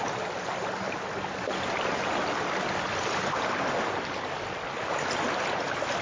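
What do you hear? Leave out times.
Water rushing and splashing along the hull and wake of a fishing kayak moving through river current, a steady hiss that slowly swells, with a few small splashy clicks.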